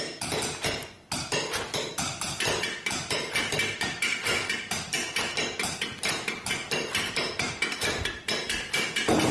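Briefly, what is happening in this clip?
Found-object percussion played by a small group: sticks tapping quickly on plastic tubes.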